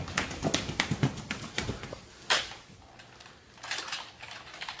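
Quick footsteps of socked feet on a concrete floor, then one sharp knock about two and a half seconds in, followed near the end by a run of quick computer-keyboard key clicks.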